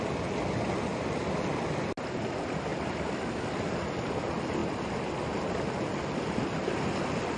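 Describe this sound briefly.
Fast mountain river rushing over rocks: a steady, loud rush of water.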